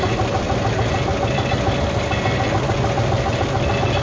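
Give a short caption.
A steady machine drone, an engine-like hum with a constant mid-pitched tone over a low rumble.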